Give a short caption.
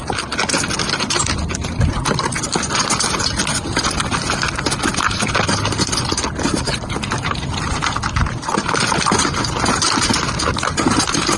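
Two dogs, a German Shepherd and a Belgian Malinois, eating kibble and raw meat from stainless steel bowls: steady crunching and chewing with many short sharp clicks.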